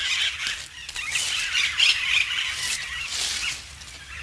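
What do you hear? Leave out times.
A flock of austral parakeets chattering and squawking, many short high calls overlapping.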